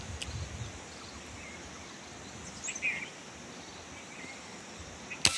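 A single sharp air rifle shot near the end, loud against the steady open-air background. A short high chirp sounds about halfway through.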